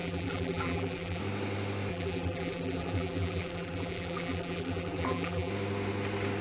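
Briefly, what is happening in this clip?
A steady low motor hum.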